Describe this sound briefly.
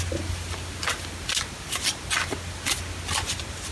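Tarot cards being shuffled off to the side: a faint, irregular scatter of light card snaps and clicks. A low steady hum runs underneath.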